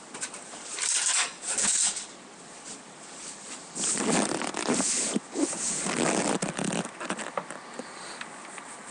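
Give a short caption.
Handling noises: bursts of rustling and rubbing.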